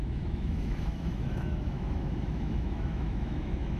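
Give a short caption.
Steady low road and wind rumble inside a moving car.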